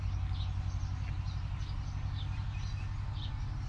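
Small birds chirping, many short high calls scattered throughout, over a steady low hum.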